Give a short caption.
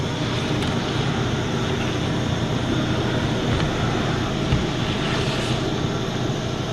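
Shrink-wrap line running: an automatic L-bar sealer and the heat shrink tunnel it feeds make a steady rushing noise with a constant high whine and a low hum.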